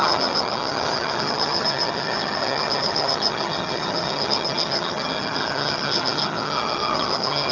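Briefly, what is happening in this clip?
Insects chirring in a steady, fast-pulsing high drone over a low outdoor rumble.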